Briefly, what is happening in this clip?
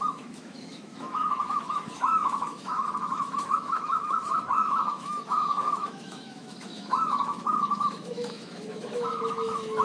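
Zebra doves (local perkutut, merbok) cooing in repeated phrases of quick, trilling staccato notes, with short pauses between phrases.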